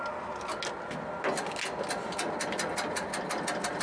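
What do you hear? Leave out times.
A gas griddle being lit.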